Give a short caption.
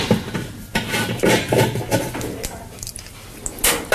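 Small metal parts clinking and tapping against the spindle hub and stainless steel wash basket of a Speed Queen washer as hardware is fitted by hand. The clicks and clanks are scattered.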